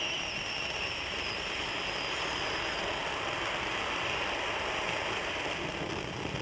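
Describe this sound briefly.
Ground fountain firework (Emerald Fountain) spraying sparks.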